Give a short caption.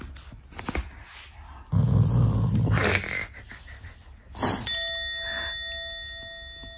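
A black Shiba Inu gives a short low grumble.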